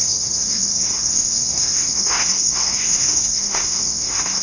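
A steady, high-pitched chorus of insects shrilling without a break. A few faint short noises sound underneath it.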